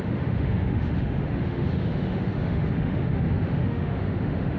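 Wind buffeting the microphone: a steady, loud low rumble with no distinct engine note.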